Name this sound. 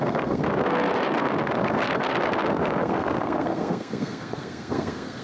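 wind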